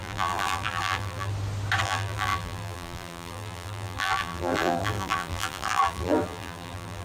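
Irregular light clicking and rattling of small hard objects in short clusters, with one sharper knock about five and a half seconds in, over a low steady hum.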